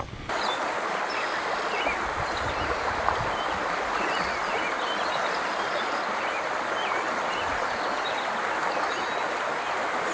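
Steady rush of flowing creek water, with faint bird chirps over it. It starts suddenly just after the beginning and cuts off abruptly a couple of seconds before the end.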